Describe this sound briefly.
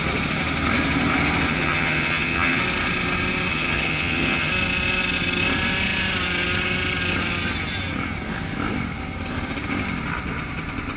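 Several motocross bikes idling together behind the starting gate, riders blipping their throttles so the overlapping engine note rises and falls.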